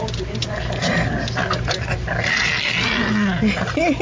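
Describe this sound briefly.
A small dog growling in play over a plush bee toy, a steady low rasp with scattered light clicks.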